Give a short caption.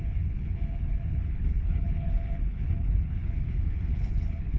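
Cabin running noise of a Class 390 Pendolino electric train at speed.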